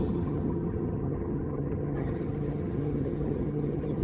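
Wind rushing over the microphone of a bike-mounted camera on a road bike racing at about 28 mph, heard as a steady low rumble.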